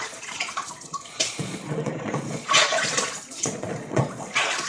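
Water splashing and running in a stainless steel kitchen sink as hands wash a long-handled bristle brush in it, uneven, with louder surges about halfway through and near the end.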